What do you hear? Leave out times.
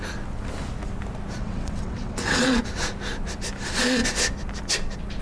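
A man breathing heavily and unevenly.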